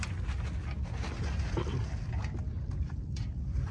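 A sharp knock, then light rustling, small clicks and faint water sounds as a mesh fishing net is handled in shallow water, over a steady low rumble.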